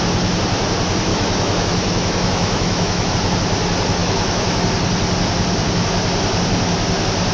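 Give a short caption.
Tissue-paper production machinery running: a loud, steady, even noise with a low hum underneath.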